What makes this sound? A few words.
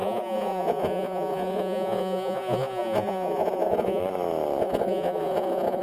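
chainsaw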